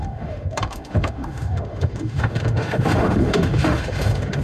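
Fishing reel being cranked, a fast mechanical whirring, with scattered knocks and clicks of gear on the boat.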